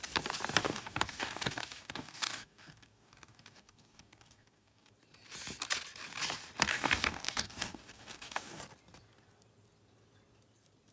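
A paper scroll rustling and crinkling as it is handled and shifted, in two bursts of about three seconds each: one at the start and one from about five seconds in.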